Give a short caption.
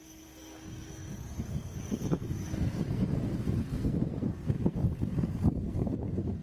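Radio-controlled helicopter flying.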